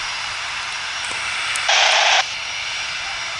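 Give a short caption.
Boeing 737 jet engines running steadily at low power as the airliner rolls along the runway, a distant whine over a low rumble.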